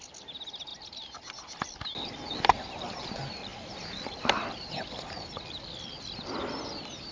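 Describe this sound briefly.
Many birds singing and chirping at once, an early-morning chorus, over a faint even hiss.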